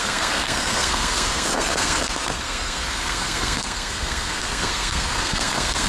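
Steady rain falling, an even hiss with scattered sharp ticks of single drops.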